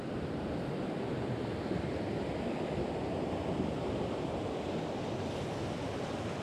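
Steady rush of the North Fork of the Wallace River flowing over rocks.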